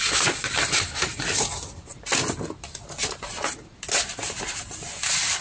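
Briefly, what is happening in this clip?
Paper rustling and swishing as the pages, tucks and envelopes of a handmade paper journal are turned and handled, in irregular short rustles.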